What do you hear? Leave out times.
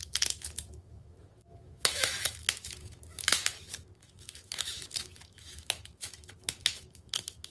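Hands squeezing and stretching slime. First come many sharp clicks and pops as clear blue slime is pressed in a glass bowl.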